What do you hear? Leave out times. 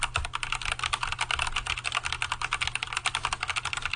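Fast, continuous typing on an Archon AK87 mechanical keyboard with Tealios V2 linear switches, first with the switches unlubricated.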